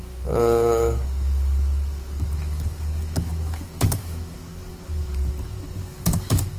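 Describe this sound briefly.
Computer keyboard keystrokes as commands are typed and entered: scattered sharp key clicks, several in quick pairs.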